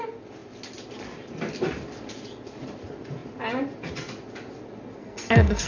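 Dog whining: a few faint, short high-pitched cries that rise and fall, spread out, with a louder burst of whines near the end.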